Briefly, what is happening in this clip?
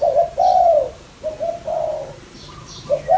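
Caged decoy dove cooing over and over.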